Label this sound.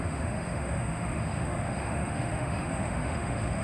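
crickets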